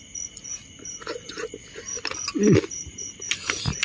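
Crickets chirping steadily with a high pulsing trill of about three pulses a second. Scattered small clicks and knocks come over it, and a short low sound falls in pitch about two-thirds of the way through.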